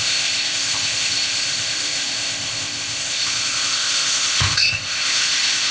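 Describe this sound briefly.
Butter and seasoning sizzling and frying in a nonstick frying pan over a gas burner, with a spatula stirring and clacking against the pan now and then.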